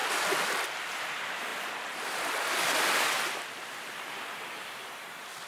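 Small waves lapping and washing up on a sandy beach, swelling twice, about half a second in and again about two and a half seconds in, then fading out to silence near the end.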